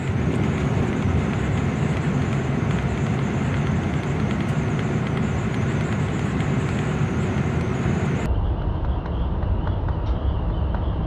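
Steady rushing noise of storm wind buffeting the microphone, heaviest in the low end. About three-quarters of the way through it abruptly turns duller, as at a cut.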